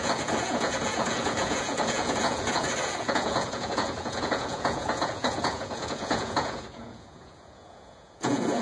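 Semi tractor's diesel engine running roughly just after a cold start, an uneven clattering that puffs dark exhaust smoke. It fades away about six and a half seconds in and comes back abruptly about a second and a half later.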